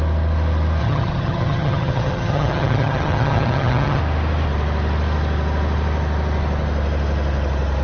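Diesel engine of an M923 5-ton 6x6 army cargo truck running steadily at low speed, a deep, even engine note that shifts slightly about halfway through.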